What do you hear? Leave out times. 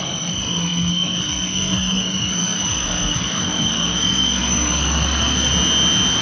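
Centrifugal water pumps driven by large electric motors, running steadily with a constant high whine over a low hum.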